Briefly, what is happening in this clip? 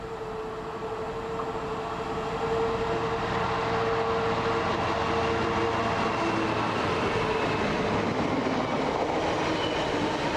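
Freight train passing through.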